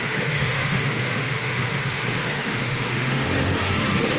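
Cotton candy machine running, its spinning head giving a steady hum under an even hiss.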